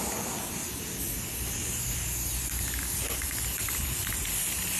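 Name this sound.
car engine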